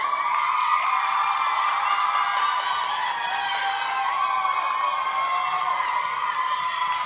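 A large crowd of children cheering and screaming together in a school gym, a steady, unbroken chorus of high voices.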